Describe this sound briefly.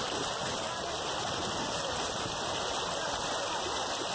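Shallow river water rushing steadily over stones and gravel.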